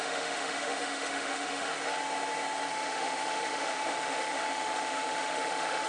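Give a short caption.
Wood lathe running steadily, its motor spinning a wooden spindle blank while the CNC-driven tool traverses in the air ahead of the cut, not yet touching the wood.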